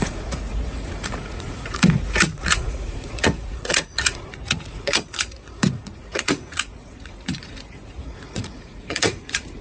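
Hand staple gun firing staples through pond underlay into the timber sleeper edge: about a dozen sharp snaps in irregular quick runs, starting about one and a half seconds in, with a last one near the end.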